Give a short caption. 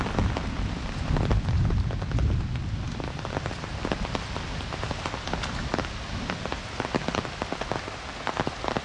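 Heavy monsoon rain pouring steadily, with close drops pattering sharply near the microphone.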